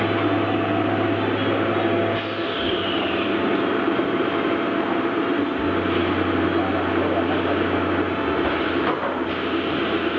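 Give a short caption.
HG-1005AH high-frequency plastic welding machine running.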